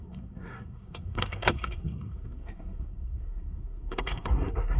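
A few light clicks and rattles as the Volkswagen Golf's ignition is switched back on, then near the end the 1.4 L turbo petrol engine cranks and fires into a steady low hum.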